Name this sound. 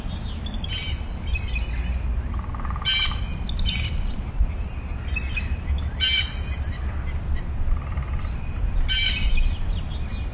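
bird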